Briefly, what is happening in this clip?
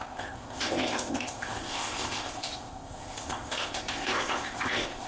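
Makeup items and containers being handled and rummaged through: irregular clicks, taps and small clatters, over a faint steady tone.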